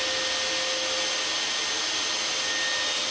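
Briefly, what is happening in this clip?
Benchtop table saw running and cutting a shallow groove along wooden boards pushed flat across its table: a steady motor hum with the even hiss of the blade in the wood.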